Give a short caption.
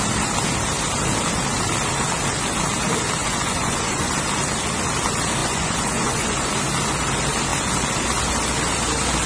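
Heavy rain falling steadily on grass and the ground, an even hiss with no break.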